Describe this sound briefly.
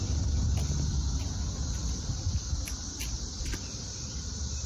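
Steady high-pitched insect chorus.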